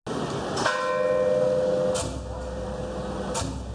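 A ringing metal percussion instrument struck three times, about a second and a half apart. The first stroke is the loudest and rings on for about two seconds. Steady street and crowd noise runs under it.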